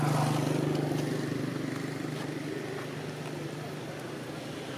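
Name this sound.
engine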